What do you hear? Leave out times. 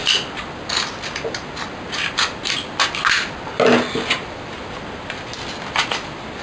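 Sturdy scissors cutting up a thin aluminium drinks can: irregular crisp snips of the metal, with a few louder knocks.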